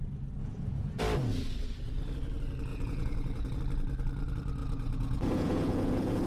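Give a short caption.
Drag-racing vehicles launching and accelerating hard, engines revving up in pitch and dropping back at each gear change, in several short passes that cut suddenly from one to the next.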